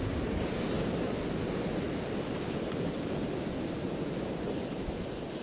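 Heavy surf breaking and washing up the beach, a steady rushing wash of waves, with one faint click about three seconds in; the sound cuts off abruptly just before the end.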